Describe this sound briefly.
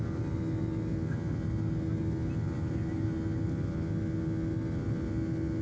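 Boeing 737-800 cabin noise in the climb after takeoff: the CFM56-7B turbofan engines and rushing airflow heard through the fuselage as a loud, steady roar. Several steady hum tones sit over it, the strongest a low drone.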